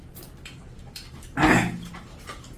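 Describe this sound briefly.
Close-miked eating of mutton curry and rice by hand: wet chewing, lip smacking and sucking at meat on the bone, in many short irregular smacks.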